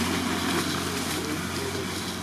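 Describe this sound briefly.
Dry fallen leaves rustling and crackling as monkeys move over them, over a low steady hum.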